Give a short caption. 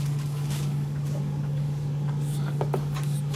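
A steady low hum with scattered light clicks, taps and scrapes of utensils and food being handled while taco plates are prepared.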